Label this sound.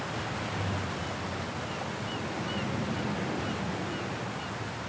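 ocean waves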